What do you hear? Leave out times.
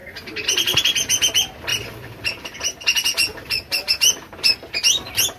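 A flock of budgerigars chirping in a quick, busy run of sharp high calls, with wings fluttering as birds flap on and off the feed bowl.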